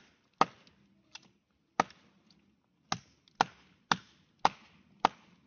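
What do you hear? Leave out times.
A heavy fixed-blade knife chopping into a thin standing tree trunk.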